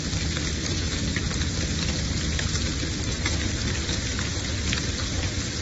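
Steady rain falling: an even, fine hiss dotted with many small drop ticks, over a low steady rumble.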